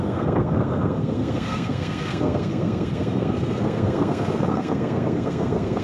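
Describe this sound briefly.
Riding a motorbike through traffic: a steady mix of engine and road noise with wind buffeting the microphone.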